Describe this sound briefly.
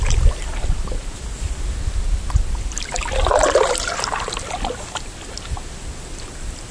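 Canoe paddling: water splashing and trickling off the paddle.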